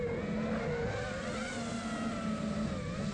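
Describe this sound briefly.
iFlight Nazgul Evoque 5-inch FPV freestyle quadcopter in flight, its brushless motors and propellers whining with a pitch that rises and falls with the throttle.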